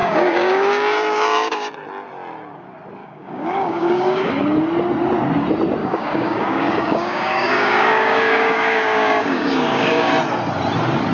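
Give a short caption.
Drift cars sliding around a cone course: engines revving up and down again and again over the squeal and hiss of skidding tires.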